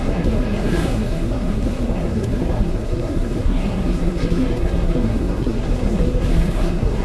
Soundscapes > Indoors
Christmas mass: recorded 12-24-25 with mixpre 6 mkii and low microphones location Milano, italy
church, people, voices